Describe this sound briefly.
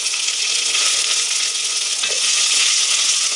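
Curry leaves and mustard seeds sizzling and crackling in hot oil in an enamel pot: the tempering stage of a curry.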